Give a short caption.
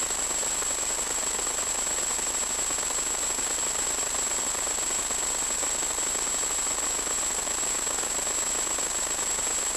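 Steady hiss-like static from the audio channel of an analog 1.2 GHz FPV video link, with a constant high-pitched whine over it.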